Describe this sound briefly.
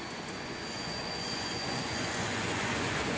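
Class 37 diesel-electric locomotive's English Electric V12 diesel engine, growing louder as it approaches and passes beneath with a heavy rumble. The train's coaches follow, rolling past with wheel noise and a steady whine of several tones.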